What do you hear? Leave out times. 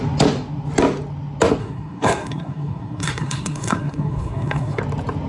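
Particleboard speaker cabinet cracking and snapping as its top panel is torn open by hand.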